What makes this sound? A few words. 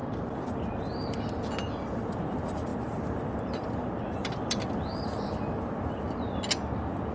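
ratchet wrench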